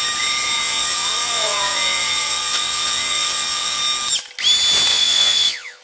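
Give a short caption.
Vertical milling machine running.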